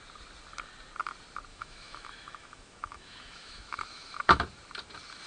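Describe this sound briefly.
Handling noise from a handheld camera moved about inside a small cabin: scattered light clicks and knocks.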